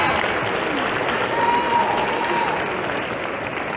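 Arena crowd applauding, the applause slowly dying away.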